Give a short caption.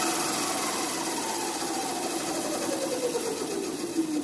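Electric go-kart's brushless DC motor (the 1800 W Kunray-kit motor, now on a 3000 W controller) driving the chain and rear axle up on blocks with no load: a steady whine with chain and drive noise.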